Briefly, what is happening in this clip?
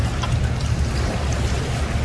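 Pontoon boat's outboard motor running at low speed, a steady low hum, mixed with wind on the microphone and the wash of water.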